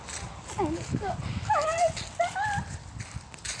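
A girl's voice making short, mostly wordless exclamations, over the low rumble and knocks of a handheld phone camera being jostled while its holder moves about.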